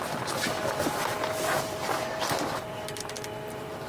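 Umbrella-style windshield sunshade being opened and pushed into place: its reflective fabric rustles and its frame gives off light clicks, with a quick run of small ticks near the end.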